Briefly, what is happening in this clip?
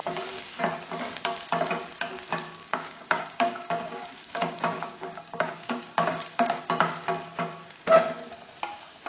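Cashews and raisins frying in hot fat in a small pan.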